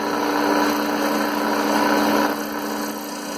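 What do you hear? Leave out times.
Scroll saw running steadily, its reciprocating blade cutting through MDF along a paper-template letter outline, the cutting sound rising and falling a little.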